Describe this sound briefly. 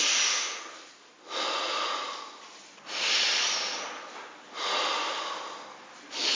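A man's rhythmic breathing exercise for concentration and focus.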